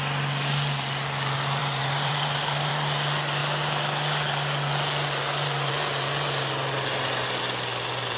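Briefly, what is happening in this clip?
Pulling tractor's engine held at full throttle as it hauls the sled down the track.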